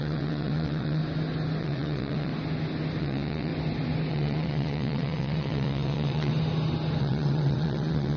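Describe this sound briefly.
Steady mechanical hum with a strong low tone and an even hiss over it, unchanging throughout.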